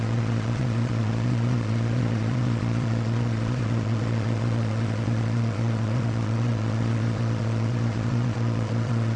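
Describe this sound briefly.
Single-engine aerobatic plane's piston engine and propeller running steadily in flight, heard inside the cramped cockpit as a loud, even low hum.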